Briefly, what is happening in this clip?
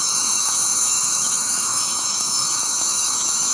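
High-speed dental drill (handpiece) running steadily as it grinds down the chewing surface of a molar prepared for a zirconia crown, taking off more tooth where the opposing upper cusp showed too little clearance.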